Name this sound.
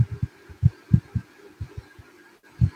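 thumps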